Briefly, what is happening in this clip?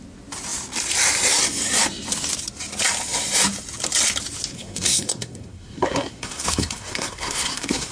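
Loose metal clinks and knocks of hand work in an engine bay while a cast exhaust header is being fitted.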